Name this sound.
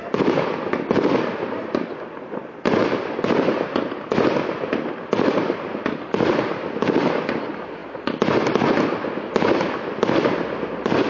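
fireworks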